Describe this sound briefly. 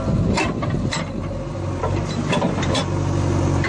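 JCB 3DX backhoe loader's diesel engine running.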